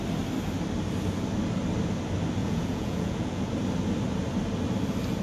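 Steady low hum of equipment fans and room ventilation, even and unchanging throughout.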